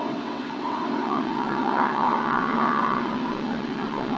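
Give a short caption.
Piston engine of a single-engine light airplane running steadily in flight, an even low hum.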